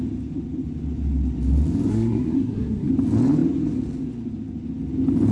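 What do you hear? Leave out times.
Exhaust of a 1989 Chevrolet C1500's swapped 5.3-litre LM7 V8 through long-tube headers, X-pipe and Magnaflow mufflers.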